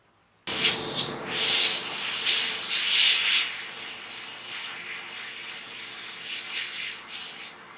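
Airbrush spraying paint: a hiss of air that starts abruptly about half a second in, surges unevenly for a few seconds, then settles to a steadier, quieter hiss.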